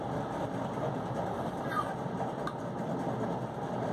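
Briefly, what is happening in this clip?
A steady, loud machine noise runs without a break.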